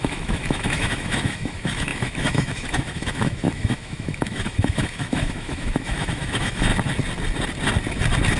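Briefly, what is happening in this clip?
Mountain bike riding fast down a dirt singletrack: tyres rumbling over the dirt and the bike clattering and ticking over bumps.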